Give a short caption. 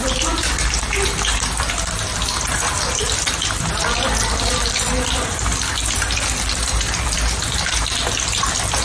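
Fish cakes frying in hot oil in a pan: a steady sizzle full of small crackles.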